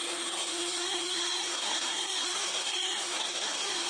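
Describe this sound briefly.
Kärcher wet-and-dry shop vacuum running steadily on the saw's dust extraction, with a steady motor whine and hum.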